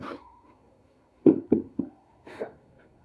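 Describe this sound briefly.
A woman sobbing and crying: about six short, catching sobs.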